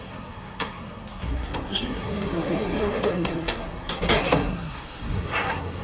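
Verbano-lift in-ground hydraulic passenger lift: a button click about half a second in, then the car's sliding door running shut with rattles and clatter, and near the end a louder rumble as the hydraulic drive starts the car moving up.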